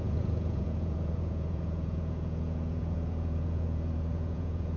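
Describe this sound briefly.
Single-engine light aircraft's piston engine running at steady full power through the takeoff and climb, heard inside the cockpit as a loud, even drone with a deep hum.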